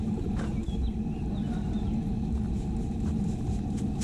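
Steady low rumble, with two short hissing squirts of a hand spray bottle misting meat, about half a second in and near the end.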